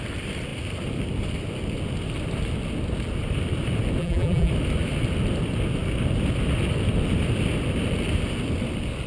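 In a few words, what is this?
mountain bike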